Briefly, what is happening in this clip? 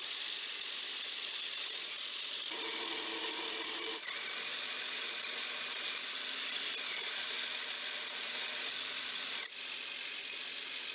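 Small electric motor driving a homemade PVC model gearbox and drivetrain, running steadily with a high whine and gear rattle.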